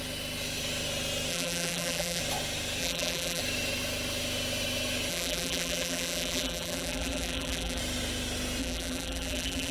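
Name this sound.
skimming machine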